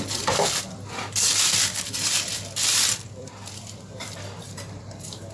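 Handling noises as a tilapia is moved and laid on a wooden chopping block by gloved hands: short rustling and scraping sounds, the loudest about a second in and again about two and a half seconds in, then quieter, over a steady low hum.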